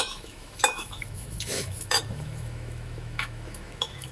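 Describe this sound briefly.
Spoon and fork clinking and scraping on ceramic plates in a string of sharp, irregular clicks, with chewing of crispy fried fish, over a low steady hum.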